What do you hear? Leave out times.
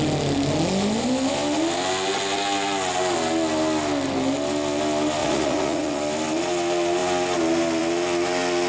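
Modified riding lawn mower engine running hard at high revs while it drags a weight-transfer pulling sled, its pitch rising and sagging as it works against the load.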